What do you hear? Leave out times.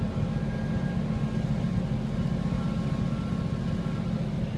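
Big rig's Cummins diesel engine pulling steadily uphill under load, heard from inside the cab as a constant low drone with no gear change.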